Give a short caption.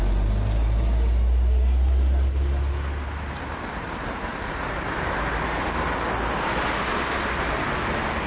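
Road traffic.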